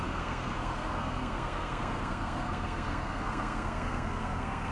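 A heavy vehicle engine running steadily at an unchanging speed.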